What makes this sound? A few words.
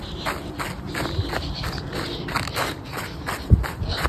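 footsteps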